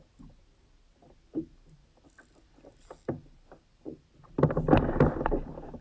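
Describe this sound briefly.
Knocks, clicks and rustles of an angler fighting a fish from a plastic fishing kayak: spinning reel and rod handling and bumps against the hull.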